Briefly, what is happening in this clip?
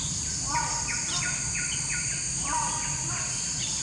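Tropical rainforest ambience.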